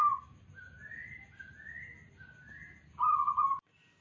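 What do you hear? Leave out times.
Zebra dove (perkutut) cooing.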